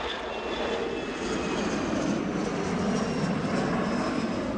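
Embraer ERJ-135LR jet's twin rear-mounted Rolls-Royce AE 3007 turbofans at takeoff thrust as it lifts off and climbs away: a steady loud roar with a high whine that slowly falls in pitch.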